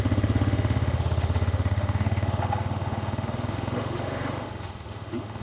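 An engine running with a fast, even pulse, louder at first and then dropping in level about four and a half seconds in.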